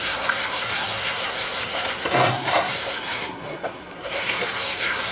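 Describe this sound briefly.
Wire whisk stirring a thick milk-and-flour sauce in a stainless steel saucepan: a steady swishing scrape with a few sharp clinks of the whisk against the pan.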